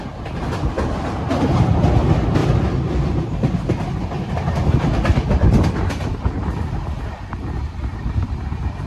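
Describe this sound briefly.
Passenger train running at speed, heard from an open coach doorway: steady wheel and rail noise with some clattering over rail joints.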